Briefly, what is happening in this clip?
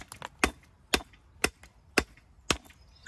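Hammer striking a stone held on the ground, dressing a ridge off it.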